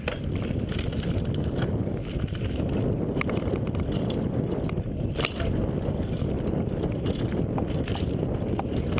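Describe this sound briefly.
Mountain bike ridden along a bumpy dirt trail, heard from a camera mounted on the rider: a steady loud rumble of wind and tyres, with frequent rattles and knocks from the bike over the rough ground.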